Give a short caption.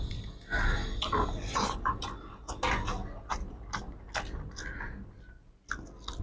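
Two people eating rice and fish curry with their hands: close-up chewing and mouth smacks, mixed with irregular short clicks of fingers and food against steel plates.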